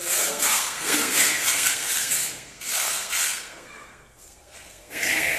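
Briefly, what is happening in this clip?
Mason's trowel scraping and rubbing over wet cement mortar in quick repeated strokes.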